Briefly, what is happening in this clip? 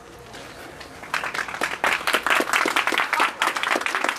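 A small group of people applauding.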